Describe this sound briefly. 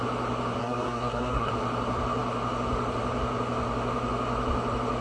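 Steady mechanical hum with an even hiss, holding the same level throughout.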